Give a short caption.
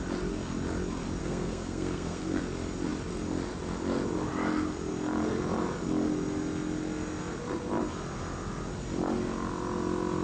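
Handheld percussion massage gun running against a person's back, a continuous motor buzz with rapid hammering strokes, its tone shifting a little as it is pressed and moved over the body.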